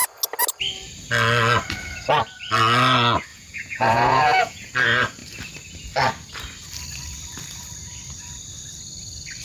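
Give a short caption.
Forest birds chirping over a steady high insect drone.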